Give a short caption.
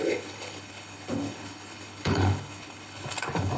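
Ground beef and onions frying in a pan with a soft sizzle, broken by a few sharp knocks and clinks.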